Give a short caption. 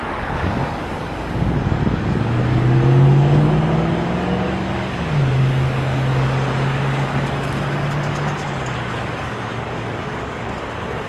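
Road traffic at an intersection: a steady wash of tyre and engine noise from passing cars.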